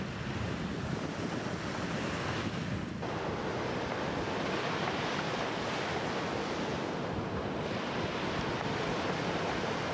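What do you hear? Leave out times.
Sea waves washing onto a sandy shore, a steady surf wash with wind buffeting the microphone.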